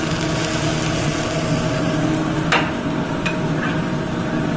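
Chicken Francaise cutlets frying in a sauté pan, a steady sizzle over the hum of kitchen fans. A sharp metal clank comes a little over halfway through, with a lighter click just after.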